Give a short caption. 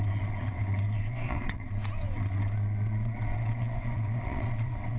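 Nissan Xterra's engine running under load in a low gear as it crawls up a rocky dirt hill-climb trail.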